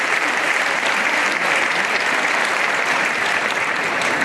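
A large audience applauding steadily in an indoor arena.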